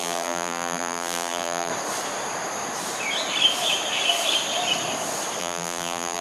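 Crickets trilling steadily, with a short burst of high chirping calls about three and a half seconds in.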